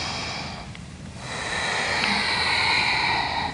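A woman breathing audibly and slowly, in time with a slow spine-circling yoga movement: one breath tails off about half a second in, then a longer breath of about two seconds follows.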